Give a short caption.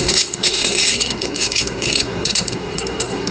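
Steel chain links, ring and horseshoes of a horseshoe ring puzzle clinking and jangling against each other as the puzzle is worked by hand.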